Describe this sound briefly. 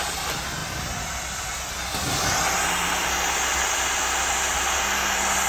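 Gas torch flame hissing steadily as it heats a bicycle frame joint for brazing with a filler rod.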